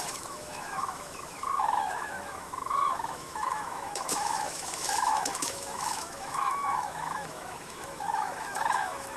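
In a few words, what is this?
birds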